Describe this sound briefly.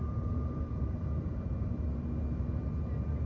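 Jet airliner cabin noise on the descent: a steady drone of the engines and rushing air.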